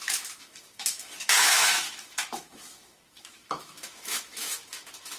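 Chocolate chips tipped from a measuring cup into a plastic mixing bowl, with a loud clattering rush about one and a half seconds in. Scattered clicks and crinkling follow as the foil-lined chocolate chip bag is handled.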